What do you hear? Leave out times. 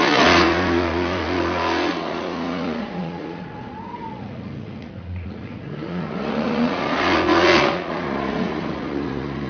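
Pickup truck engine revving hard through a burnout, its pitch winding up and falling back again and again, about four long surges, with the rear tyres spinning on the pavement.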